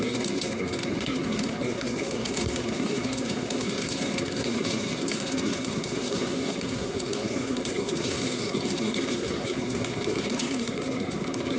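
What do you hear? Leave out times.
A steady droning hum runs throughout.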